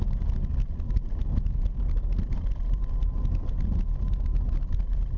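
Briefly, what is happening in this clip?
Car driving on a dirt road, heard from inside the cabin: a steady low rumble of engine and tyres.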